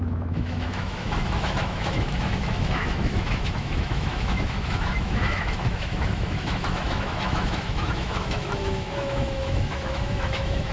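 Dalton UAN side-dress toolbar pulled through a cornfield behind a tractor: a steady clatter and rattle of the coulters and steel frame cutting the soil, over a low engine rumble. A steady whine joins in about eight and a half seconds in.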